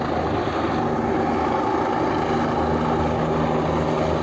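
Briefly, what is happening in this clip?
Helicopter coming in to land, its rotor and engine making a steady drone.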